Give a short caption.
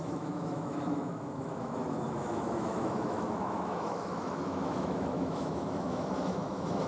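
Airbus A320-214 passing low overhead on approach with its landing gear down: the steady noise of its two CFM56-5B turbofan engines and airframe, with slowly sweeping tones as it passes.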